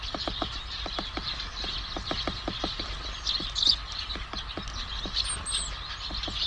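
Flock of Eurasian tree sparrows chirping and chattering continuously, a dense mix of short high chirps with irregular short ticks underneath.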